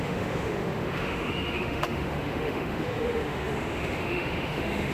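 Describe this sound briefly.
Birds calling outdoors.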